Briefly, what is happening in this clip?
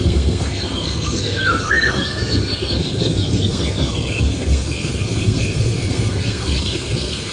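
Birds chirping faintly: a string of short, quick chirps that rise and fall in pitch, over low background rumble.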